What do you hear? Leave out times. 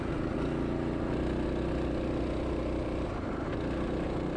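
Stock Predator 212 single-cylinder four-stroke engine on a Coleman B200R mini bike running at a steady cruising speed, with wind rush on the microphone.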